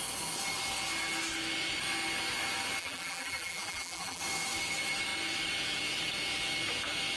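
Table saw running with a steady high whine while a board is ripped through the blade; near the end the saw is switched off and the whine falls in pitch as the blade spins down.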